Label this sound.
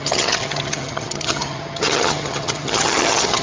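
wrapping paper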